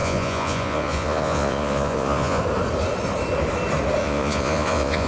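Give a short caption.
Freight train of tank cars and covered hoppers rolling past close by: a steady rumble and rattle of wheels on rail.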